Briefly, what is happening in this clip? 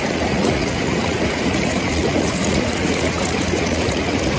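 Running water of a stream, a steady rushing and trickling.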